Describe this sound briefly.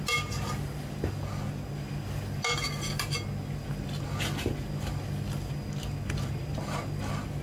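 Metal icing spatula spreading frosting on a cake, with soft scrapes and scattered light clinks of the blade against the bowl and the glass cake stand.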